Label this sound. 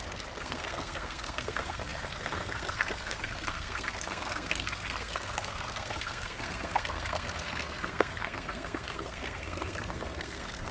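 water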